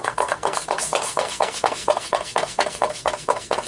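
MAC Prep + Prime Fix+ pump spray bottle misting the face: a quick run of short hissing spritzes, several a second, that stops near the end.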